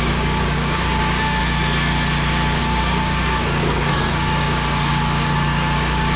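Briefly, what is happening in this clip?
Scag Tiger Cat zero-turn mower's engine running steadily at a constant speed as the mower is driven, heard up close from the seat.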